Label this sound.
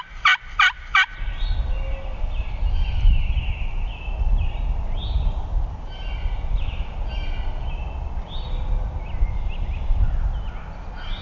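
turkey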